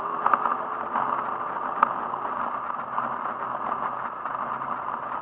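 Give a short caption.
Steady rushing of a hand-cranked racing handbike rolling at speed on asphalt, heard from a camera mounted on the bike, with wind over the microphone.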